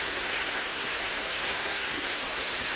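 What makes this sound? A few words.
stream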